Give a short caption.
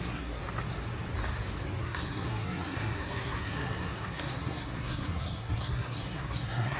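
Footsteps climbing stone steps and walking out onto stone paving, with a steady low rumble underneath.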